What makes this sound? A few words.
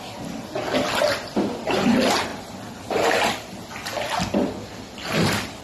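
floodwater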